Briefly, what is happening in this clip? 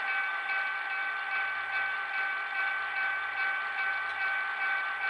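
HO-scale diesel switcher's DCC sound decoder playing its diesel engine sound through the locomotive's small built-in speaker, as it runs at low speed.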